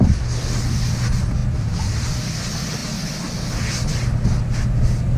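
A paper towel rubbing over a freshly oiled, stripped Lodge No. 8 cast iron skillet, wiping off excess oil before seasoning, as a soft, steady hiss. A brief knock just after the start is the loudest sound, and a steady low hum runs underneath.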